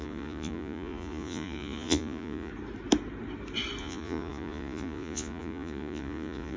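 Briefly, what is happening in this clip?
Plastic pieces of a 3x3 Rubik's cube clicking as an edge piece is worked and pressed into place on the partly assembled cube.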